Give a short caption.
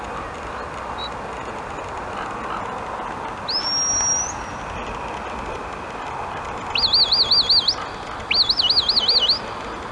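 Shepherd's whistle commands to a working sheepdog.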